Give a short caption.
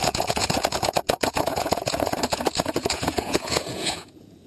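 Wind buffeting a moving camera's microphone at speed, with skis scraping over snow.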